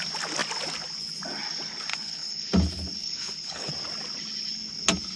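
Knocks and handling sounds on a metal boat as an angler works at the gunwale, with one heavy thump a little past halfway and a sharp click near the end. A steady high insect trill runs underneath.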